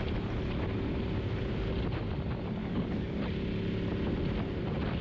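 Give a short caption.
Vee Two Alchemy motorcycle's Ducati V-twin engine running while the bike is ridden along the road.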